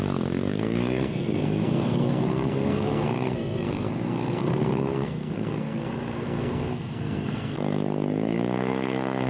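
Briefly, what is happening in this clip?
Several motorcycle engines, including dirt bikes, running and being revved, their pitch sweeping up and down.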